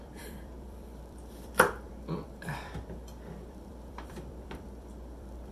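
Kitchen knives knocking on cutting boards while slicing ripe persimmons: a few scattered sharp clicks, the loudest about two seconds in, then several fainter ones.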